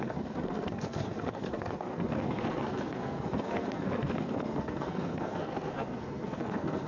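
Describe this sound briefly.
Monotype XV ice yacht sailing fast at about 22–23 knots: a steady rushing rumble of its runners on the ice mixed with wind on the microphone, with scattered sharp ticks throughout.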